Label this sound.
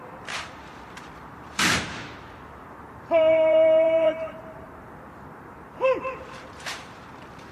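drill commands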